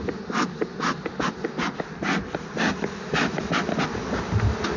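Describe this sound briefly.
Honeybees buzzing around an opened hive, a steady hum.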